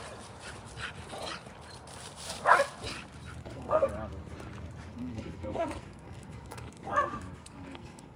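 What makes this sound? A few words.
dog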